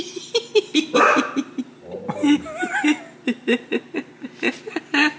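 People laughing, a long run of short, breathy chuckles with a wavering pitch.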